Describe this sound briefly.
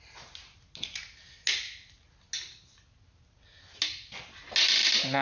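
Ratchet-type torque wrench tightening connecting-rod cap bolts on an engine block, bringing them to 18 before the 90-degree turns.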